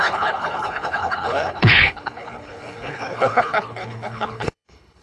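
A person laughing and snickering, with one loud slap-like smack about two seconds in. The laughter cuts off abruptly shortly before the end.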